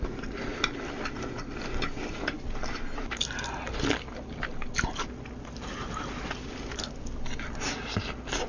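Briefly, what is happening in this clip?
A person eating close to a microphone: chewing and biting mouthfuls of marinated-salmon rice bowl and beef bulgogi hot pot, with scattered small clicks and a few louder mouth sounds.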